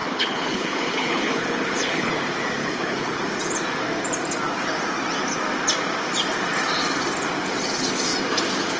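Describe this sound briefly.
Forest ambience.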